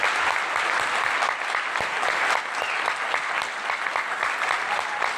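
Audience applauding, a dense patter of many hands, with one set of hands clapping close and steadily at about four claps a second above the rest.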